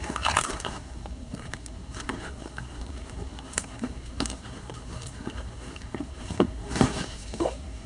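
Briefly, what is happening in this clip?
Sticky homemade slime being mixed, making irregular wet clicks and crackles, in denser spells a few times. The slime has just firmed up and turned sticky from added contact solution.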